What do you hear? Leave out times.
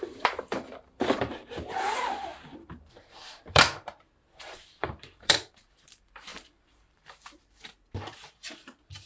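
Paper and card being handled.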